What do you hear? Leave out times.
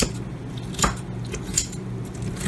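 Kitchen scissors snipping through squeezed-out kimchi cabbage in a bowl: about six short, sharp snips, irregularly spaced.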